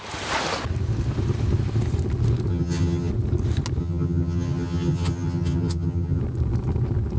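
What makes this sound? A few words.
wood fire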